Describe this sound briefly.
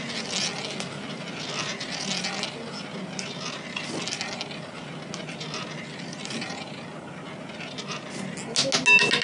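Roulette ball running faintly around the spinning wheel.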